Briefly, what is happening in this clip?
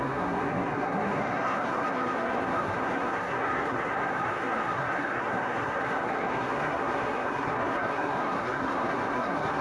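Accurshear hydraulic power shear running.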